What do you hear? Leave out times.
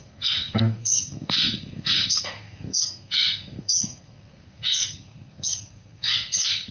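Young ciblek sawah (plain prinia) calling.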